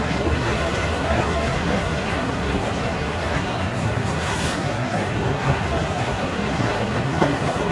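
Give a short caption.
Intermodal freight train passing, its well cars loaded with highway trailers: a steady rumble and clatter of steel wheels rolling on the rails.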